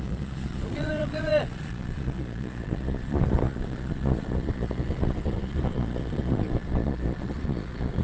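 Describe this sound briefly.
Motorcycle engine running steadily while riding, with road rumble and wind noise on the on-board microphone.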